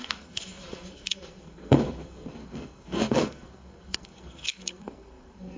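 Camera being handled and set in place: a string of knocks, clicks and rustles, the loudest a sharp thump about two seconds in and a longer rustle just after three seconds.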